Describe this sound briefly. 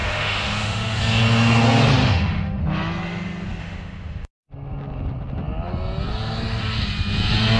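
Polaris RMK EVO snowmobile's two-stroke engine revving up and down as it accelerates.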